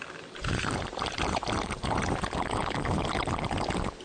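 A drink sucked through a straw from a takeaway cup: a noisy, crackly slurp that starts about half a second in and runs on.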